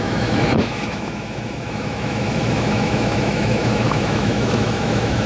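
Steady low engine rumble, with one sharp knock about half a second in.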